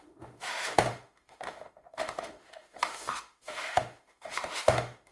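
Hard white plastic lure-compartment inserts of a Shimano spinning sling bag being lifted out, turned round and pushed back into the bag: a series of plastic clacks and scrapes, with sharp knocks about a second in and near the end.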